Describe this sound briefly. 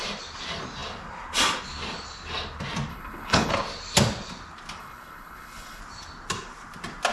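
Scattered knocks and clunks as a JuiceBox 40 EV charger is handled and locked onto its wall-mounting bracket.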